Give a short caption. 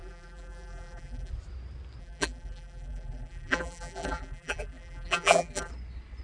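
A decorated metal tray set down on a wooden table and empty glass jars placed on it: a few scattered knocks and clinks.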